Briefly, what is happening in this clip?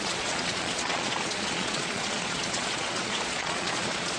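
Steady rain falling on forest foliage, a constant hiss with many small drops ticking on the leaves.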